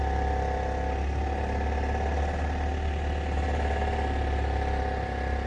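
An engine idling steadily: a deep, even hum with a few steady higher tones over it.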